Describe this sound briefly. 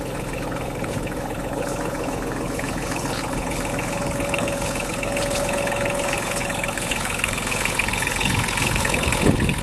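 Kubota KH-35 Bullpet mini excavator's diesel engine idling steadily.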